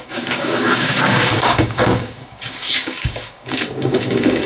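A plastic K'nex toy cement mixer being rolled back and forth on a wooden tabletop: its wheels and plastic parts rattle and clack, with a few sharper knocks.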